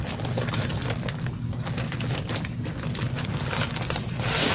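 Plastic mailer envelope crinkling and rustling as it is handled and pulled open, a quick run of small irregular crackles with a louder rustle near the end.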